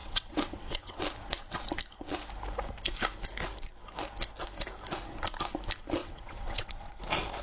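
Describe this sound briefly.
Frozen ice coated in matcha powder being bitten and chewed close to a clip-on microphone.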